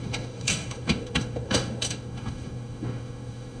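A handful of faint, sharp metallic clicks and ticks, the clearest a little under a second in, as a Phillips screwdriver backs out the grounding-wire screw on a dishwasher's electrical box and the freed wire is handled.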